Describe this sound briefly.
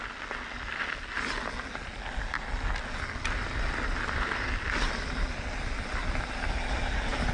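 Mountain bike riding fast downhill over gravel and dirt: tires rolling and crunching, sharp clicks and rattles from the bike over bumps, and heavy wind buffeting the action camera's microphone.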